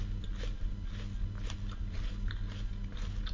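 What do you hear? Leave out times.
A person chewing crisp apple pieces close to the microphone.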